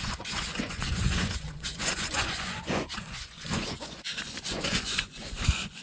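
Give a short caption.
Mini pig rooting in dirt and debris with a camera strapped to her body, heard as irregular close-up scraping, rustling and crackling with a few louder knocks.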